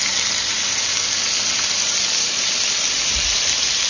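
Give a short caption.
Pork belly sizzling steadily in its own rendered fat on a tabletop grill plate: an even, continuous frying hiss.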